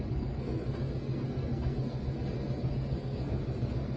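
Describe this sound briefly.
A 2007 Whirlpool washing machine running steadily late in its permanent press cycle: a continuous low hum with a rumble beneath.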